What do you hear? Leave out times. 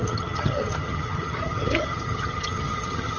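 Curry udon cooking in a small saucepan over a hissing gas burner, stirred with long chopsticks that click against the pan.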